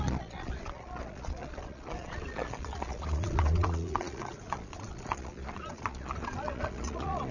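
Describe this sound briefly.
Horses' hooves clip-clopping on pavement at a walk, several horses at once, with people talking in the background.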